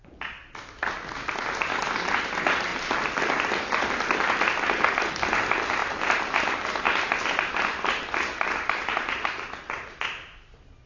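Audience applauding, dying away about nine and a half seconds in.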